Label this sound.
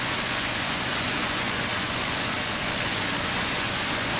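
packaging machine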